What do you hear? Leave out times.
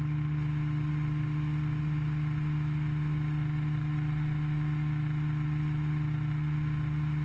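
Ultralight aircraft engine and propeller droning at a steady pitch in level flight, heard from the cockpit with a rush of wind over it.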